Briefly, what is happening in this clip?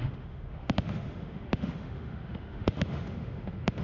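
Aerial fireworks shells bursting: about a dozen sharp bangs at irregular intervals, some in quick pairs, over a steady low rumble.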